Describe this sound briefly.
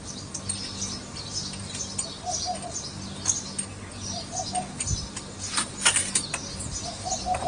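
Small birds chirping and twittering, with short high calls and little runs of repeated notes.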